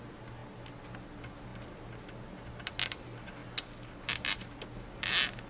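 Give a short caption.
Small nylon tie strap being threaded and pulled tight around a bundle of wires: scattered light plastic clicks.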